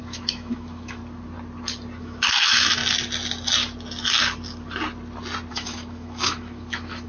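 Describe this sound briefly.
Close-up eating sounds: crunchy bites into chicharon (crispy pork rind), chewing and lip smacks.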